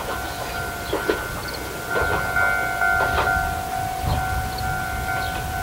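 A railway level-crossing alarm ringing steadily, a pulsing two-tone bell, while a diesel railcar rumbles faintly in the distance, with a few light clicks from the track.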